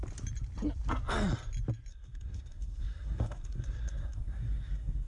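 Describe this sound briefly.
Uneven low rumble of handling and movement on a body-worn camera's microphone, with scattered scrapes, clicks and rustles as a climber scrambles up steep ground, grabbing tree bark and rock with his hands.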